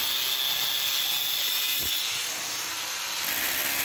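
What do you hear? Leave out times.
Angle grinder with a thin cut-off disc cutting through steel rebar: a harsh, continuous grinding hiss while the disc is in the bar.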